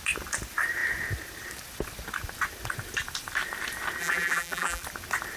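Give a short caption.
Seven-week-old border terrier x Jack Russell puppies quietly mouthing and play-biting each other: soft chewing and lip-smacking with many small, scattered clicks.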